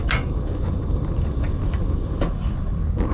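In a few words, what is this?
clicks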